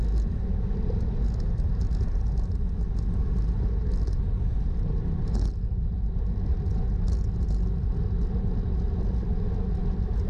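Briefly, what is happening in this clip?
Wind buffeting the microphone of a GoPro riding along on a racing bicycle at speed: a loud, steady low rumble. Short ticks and clicks are scattered through it.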